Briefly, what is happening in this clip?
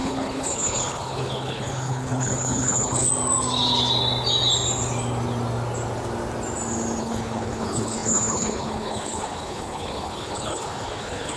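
Assorted wild birds chirping.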